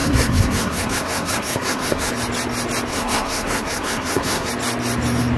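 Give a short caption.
Air pump worked in quick, even strokes, rasping rhythmically as it blows up a vinyl inflatable beach ball.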